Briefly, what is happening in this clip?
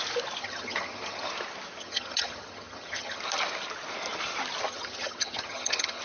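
Small waves lapping and trickling among concrete tetrapods at the water's edge.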